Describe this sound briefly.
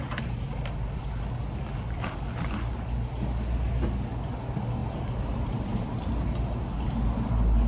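Metal screws clinking and a zip-lock plastic bag crinkling as small hardware is picked through.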